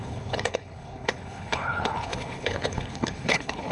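Sharp plastic-and-metal clicks and knocks from a Polaroid 420 Land Camera being handled: its film back pressed shut after loading a pack of film, then the front cover opened. About six separate clicks, a close pair about half a second in and the loudest about three and a half seconds in.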